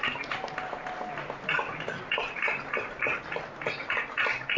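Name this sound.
clicks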